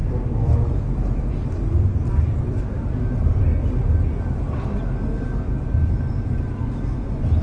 Alfaro, Obregon, León, Gto., Mexico - Pequeña plaza en la colonia Obregón.
Small plaza in neighborhood Obregon.
I made this recording on February 15, 2020, at 2:27 p.m.
I used a Tascam DR-05X with its built-in microphones and a Tascam WS-11 windshield.
Original Recording:
Type: Stereo
Pequeña plaza en la colonia Obregón.
Esta grabación la hice el 15 de febrero 2020 a las 14:27 horas.